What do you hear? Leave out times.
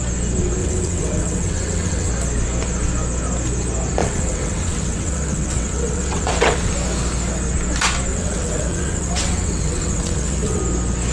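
Trading card packs and cards being handled.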